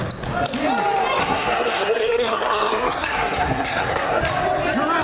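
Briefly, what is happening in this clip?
Basketball bouncing on a hardwood gym floor during play, under steady spectator chatter and calls in a large gymnasium.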